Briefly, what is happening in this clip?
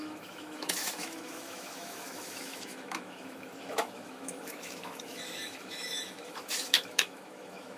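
Water running from a kitchen tap, with a few knocks and clinks of utensils, some of them ringing briefly like a steel vessel.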